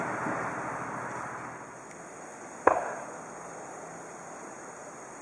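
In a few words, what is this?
vehicle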